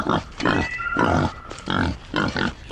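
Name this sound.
pig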